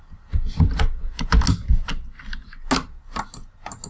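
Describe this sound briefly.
Computer keyboard typing.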